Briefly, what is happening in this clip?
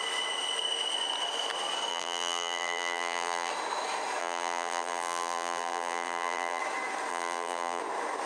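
Kawasaki R68A subway train pulling into an underground station.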